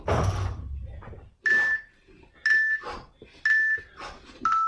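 Interval timer counting down the last seconds of a work period: three short beeps about a second apart, then one longer, lower beep marking the end of the interval. Near the start, a heavy breath from the exerciser.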